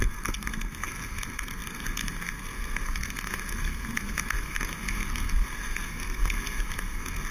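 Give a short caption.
Mountain bike rolling fast over a wet track.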